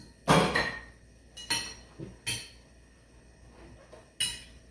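Forks knocking against plates, four sharp ringing clinks, the first the loudest.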